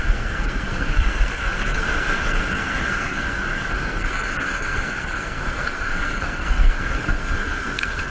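Waves washing against the rocks of a jetty, with wind rumbling on the camera microphone, one louder gust about six and a half seconds in.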